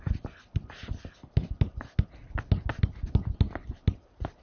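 Stylus tapping and scratching on a tablet screen while handwriting numbers and letters: a quick, irregular run of sharp clicks.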